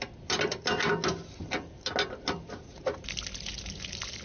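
Ratchet wrench clicking in short, uneven runs as it backs the bottom nut off the turbine cover of a Rapid Rain irrigation traveler. About three seconds in, a steady trickle of water starts running out of the loosened housing.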